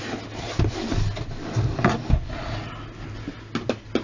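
Soft handling noises, a few light knocks and scuffs, as a boxed toy is picked up and moved about, over a low steady hum.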